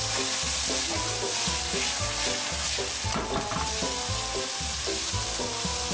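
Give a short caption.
Washed kimchi and chopped green onions sizzling in a nonstick wok while a spatula stirs and scrapes through them, with frequent short clacks of the spatula against the pan.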